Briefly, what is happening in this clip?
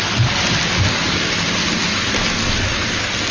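TOMIX N-gauge C57 steam locomotive model and its coaches running on the model railway track.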